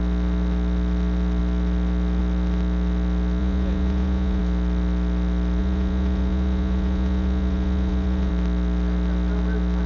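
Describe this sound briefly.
Loud steady electrical mains hum.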